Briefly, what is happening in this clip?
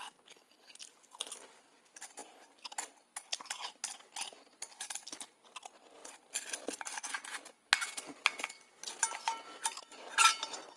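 Soft ice being crunched and chewed close to the microphone, with a plastic spoon scraping and knocking against a stainless steel bowl that rings briefly a few times.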